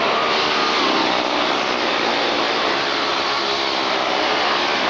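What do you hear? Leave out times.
Quarter midget race cars' small single-cylinder engines buzzing as they race around a dirt oval, several at once, their pitches rising and falling as the drivers get on and off the throttle through the turns.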